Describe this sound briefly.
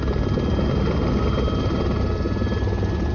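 Passenger helicopter running steadily: a loud, even low rumble from the rotor and engine, with thin steady high tones over it.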